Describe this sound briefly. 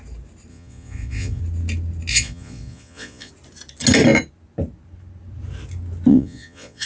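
Scattered clicks, knocks and scrapes of a screwdriver and a plastic horn tweeter against a wooden speaker cabinet.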